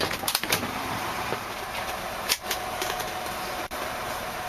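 1981 Ford F100's 5.0-liter carbureted V8 idling steadily, heard from inside the cab, with a steady hum and a few light clicks.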